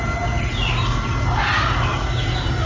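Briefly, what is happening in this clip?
Birds chirping over and over.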